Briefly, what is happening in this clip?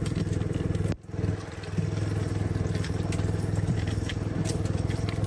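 Small boat engine running steadily with a low drone, with crackling clicks over it.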